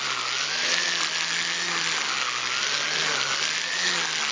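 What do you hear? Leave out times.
Corded electric string trimmer running at full speed.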